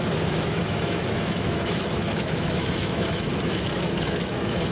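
Vögele asphalt paver running as it lays asphalt: a loud, steady heavy-machinery engine noise.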